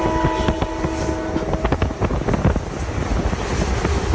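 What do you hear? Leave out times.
Passenger train running at speed, heard from inside a railcar: a steady rolling rumble of wheels on rail.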